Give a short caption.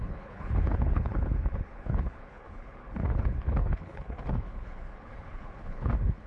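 Wind buffeting the microphone in irregular gusts, over the steady rumble of a car driving along the road.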